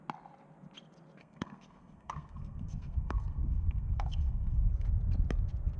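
A pickleball rally: paddles hitting the hollow plastic ball and the ball bouncing on the hard court, giving sharp pops about once a second, some with a short ring. From about two seconds in, a low rumble rises beneath them.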